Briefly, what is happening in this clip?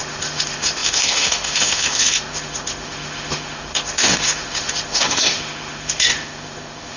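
Handling and movement noise from the person carrying the camera.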